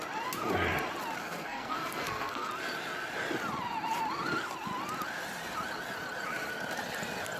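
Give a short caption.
Traxxas TRX-4 RC crawler with a 4600 kV Sidewinder 3 brushless setup driving over forest leaf litter, the motor whining up and down in pitch with the throttle.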